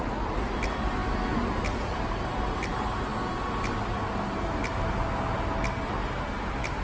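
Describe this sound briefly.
Steady road traffic from cars and buses passing on a multi-lane road.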